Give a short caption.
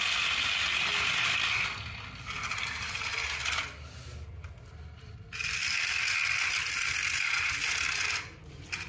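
Plastic toy vehicles' small battery motors and gears running with a rattly, clicking whirr.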